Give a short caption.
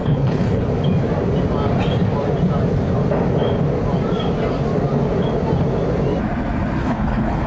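Subway train's steady rumble.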